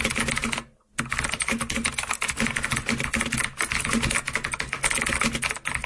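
Rapid typing on a computer keyboard: a dense run of keystroke clicks, many a second, breaking off briefly about half a second in.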